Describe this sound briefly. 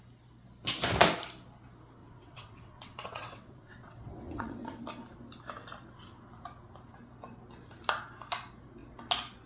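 Thin craft-wood birdhouse pieces being handled and pushed into place: scattered light clicks and taps, with a few louder wooden knocks.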